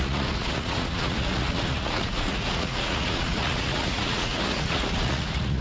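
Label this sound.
wind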